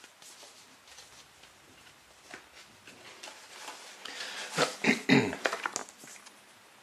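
Rustling and light clicks of a CD booklet and case being handled, with a short, loud, throaty sound falling in pitch about five seconds in.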